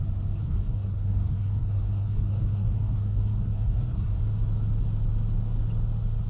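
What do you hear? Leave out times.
Vehicle engine heard from inside the cab while driving.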